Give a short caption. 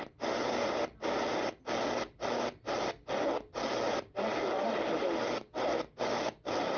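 Radiwow R-108 DSP portable receiver's speaker giving shortwave static with a weak, noisy station behind it on the 49 meter band.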